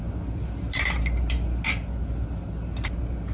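A metal spoon clinking against a small glass bowl several times while spooning out sauce and parsley. The sharpest clink comes about half a second in and another follows just under a second later, with fainter ticks after.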